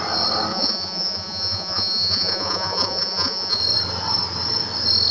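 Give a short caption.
Crickets chirping steadily in a fast pulsing rhythm, with a faint low hum underneath.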